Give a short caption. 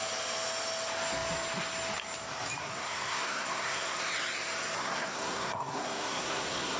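Upright vacuum cleaner running steadily, a loud motor noise with a constant high whine, while a dog attacks the cleaner head.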